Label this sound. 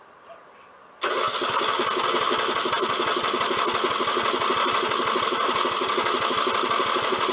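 mower engine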